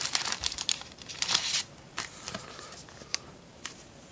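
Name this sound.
card pack wrapper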